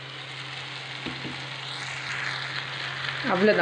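Onion-tomato masala sizzling steadily in a kadai, the hiss swelling a little as raw prawns are tipped in and stirred with a metal skimmer.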